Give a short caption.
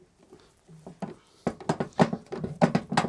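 Clicks and knocks of hand tools working the bolts of a van's seat base, in several bursts with short pauses between; one bolt is tight.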